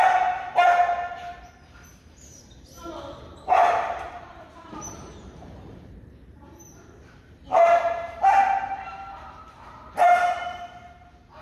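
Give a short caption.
A dog barking: seven short barks at uneven intervals, some in quick pairs, each ringing out briefly in a large hall.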